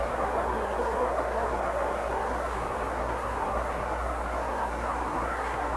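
Steady outdoor ambience: a continuous, even rushing noise with a low rumble beneath it, and a few faint high chirps.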